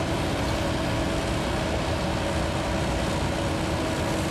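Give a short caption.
CAT 308E2 mini excavator's diesel engine running steadily as the machine works its boom and tilting bucket. A steady hum holds one pitch throughout.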